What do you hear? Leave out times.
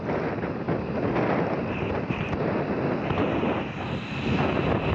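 Wind rushing and buffeting over the microphone of a two-wheeler moving at road speed, with road and engine noise underneath.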